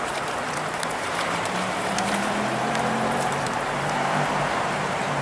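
Shallow river water running, with scattered drips and small splashes from a cast net being hauled in. A faint low hum that shifts pitch in steps comes in after about a second.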